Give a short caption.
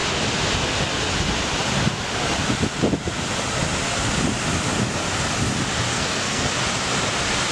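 Seljalandsfoss waterfall plunging into its pool: a loud, steady rush of falling water.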